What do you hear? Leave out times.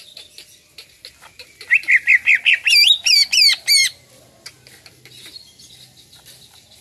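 Greater green leafbird (cucak ijo) singing.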